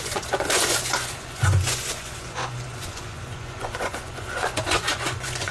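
Light handling sounds of a cardboard trading card box being opened and its foil-wrapped pack taken out: scattered faint taps, clicks and rustles, with a soft knock a little under two seconds in.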